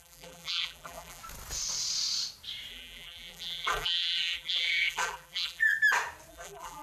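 Common iora singing: a string of short chirps and slurred whistles, with harsher, drawn-out notes between about one and a half and three and a half seconds in and a louder run of notes a little after that.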